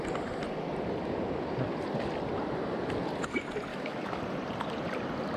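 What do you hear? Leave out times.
Fast, shallow river current rushing steadily, with a few faint ticks.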